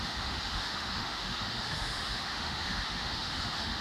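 Wind buffeting the microphone, a steady, unbroken low rumble of outdoor air noise.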